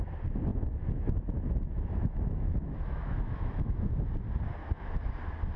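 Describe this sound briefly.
Wind buffeting the microphone in a heavy, uneven rumble, with ocean surf washing beneath it.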